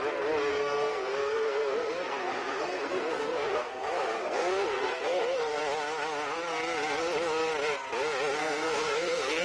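Dirt-bike engine revving hard under load on a steep hill climb, its pitch wobbling up and down rapidly as the throttle is worked and the rear wheel grips and spins. It drops briefly twice, about four and eight seconds in.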